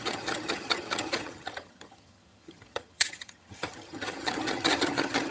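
Sewing machine stitching a seam at a rapid even rate, stopping for about two seconds midway, with a single click in the pause, then stitching again.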